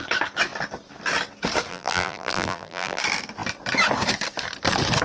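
A Funko Pop figure's cardboard window box being opened and handled: irregular clicks, scrapes and rustles of cardboard flaps and the plastic insert as the vinyl figure is worked out of the packaging.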